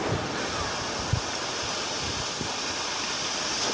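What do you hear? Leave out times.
Ocean surf breaking and washing up a sandy beach, the rush of water swelling and fading with each wave.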